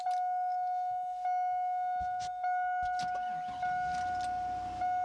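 The 2002 Chevy Avalanche's dashboard warning chime, sounding once about every 1.2 s as a steady ringing tone, after the key is turned on before a cold start. A few clicks and a low rumble come in around the middle.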